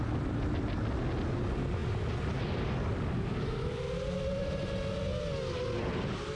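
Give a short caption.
Four brushless motors (Eachine 2507, 1800 kV) and propellers of an FPV racing quadcopter whining, heard from a camera mounted on the drone.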